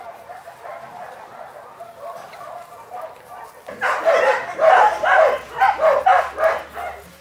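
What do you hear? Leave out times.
Dog whining faintly and steadily.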